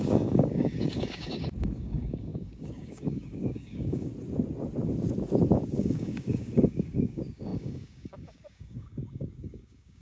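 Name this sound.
goat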